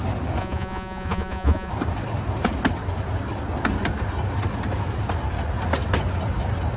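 Miniature railway carriage running along the track: a steady low rumble of the wheels with scattered sharp clicks and clacks from the rail joints.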